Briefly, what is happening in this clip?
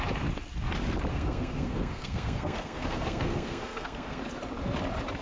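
Wind rushing over the microphone and tyres rolling on the dirt of a mountain bike flow trail during a descent, with small clicks and rattles from the bike over the trail surface.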